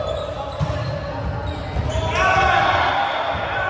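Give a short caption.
Indoor volleyball being played in a gym: the ball being hit and players' feet thudding on the hardwood court, with players shouting calls now and then, all echoing in the large hall.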